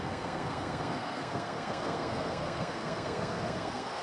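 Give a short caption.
Steady rushing wash of knee-deep floodwater across a street, with a pickup truck driving through it and pushing a wave.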